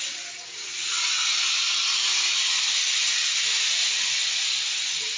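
Hand-made wooden rainstick (palo) held upright, its filling trickling down inside with a steady hiss like a waterfall. The sound dips briefly just under half a second in, comes back, then slowly fades.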